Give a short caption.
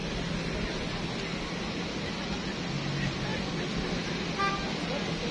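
Busy city-square street ambience: steady traffic noise mixed with the chatter of passing pedestrians.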